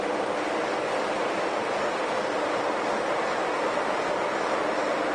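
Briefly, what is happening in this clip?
Loud, steady engine-room machinery noise from a container ship's MAN B&W 12K90MC main engine, a twelve-cylinder low-speed two-stroke diesel, and its auxiliaries, running together as one dense din with no distinct knocks or rhythm.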